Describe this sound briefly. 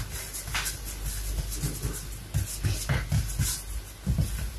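Hands patting and pressing a ball of soft dough flat on a floured silicone baking mat.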